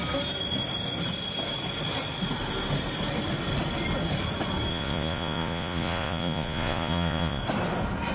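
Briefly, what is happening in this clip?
Diesel locomotive passing at the head of a container freight train.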